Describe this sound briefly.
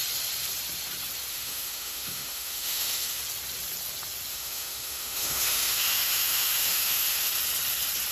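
Raw pork pieces sizzling as they drop into hot oil with garlic and turmeric in a wok.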